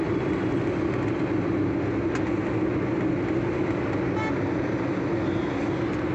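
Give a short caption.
Steady engine and road noise heard from inside a moving vehicle, with a strong, even low hum.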